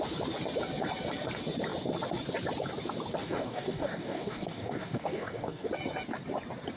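Gas bubbles coming up through standing rainwater in a waterlogged field: many quick small pops and plops, several a second, over a steady hiss.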